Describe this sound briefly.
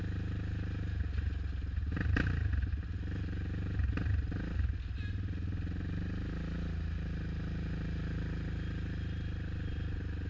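Motorcycle engine running steadily at low speed, heard from the bike itself.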